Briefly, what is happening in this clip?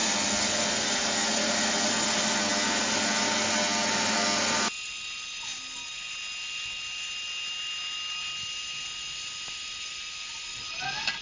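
Ultrasonic cleaner running a cleaning cycle in its water-and-shampoo tank, giving a loud, steady buzzing hiss.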